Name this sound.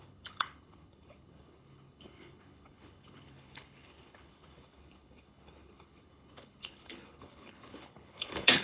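chewing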